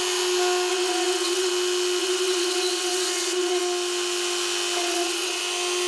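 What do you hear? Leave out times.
Dremel rotary tool in a homemade drill press, running at a steady high whine while its 0.8 mm bit drills small holes through a printed circuit board.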